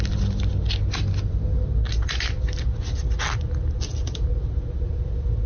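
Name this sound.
plastic bag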